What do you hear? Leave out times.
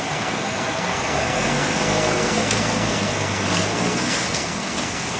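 Level-crossing warning bell ringing in a steady repeating pattern.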